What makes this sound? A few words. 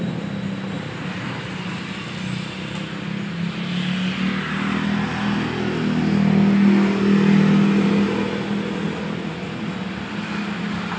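motorcycle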